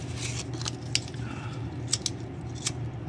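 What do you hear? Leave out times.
Wood kindling crackling as it burns in a rocket mass heater's feed tube.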